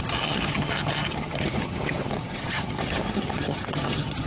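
Hands working a soft top's zipper and handling its fabric and clear vinyl window: scattered rustling with small clicks as the zipper is fed through.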